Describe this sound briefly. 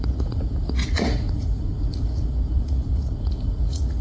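Small terrier nibbling and licking at another dog's fur: faint soft chewing and clicking.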